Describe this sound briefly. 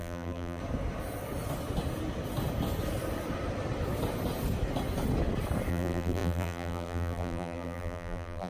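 JR Hokkaido electric commuter train running past on a nearby track, its wheels clattering over the rail joints and points.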